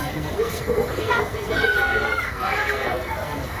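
Crowd of people talking, with children's high voices calling out as they play.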